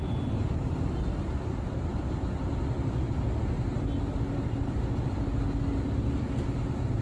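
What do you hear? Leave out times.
Diesel engines of large coach buses running at idle and moving slowly, a steady low rumble with traffic noise.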